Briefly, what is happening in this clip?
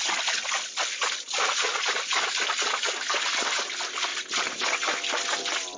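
Water splashing and sloshing as a person wades chest-deep through a pool, a dense run of irregular splashes.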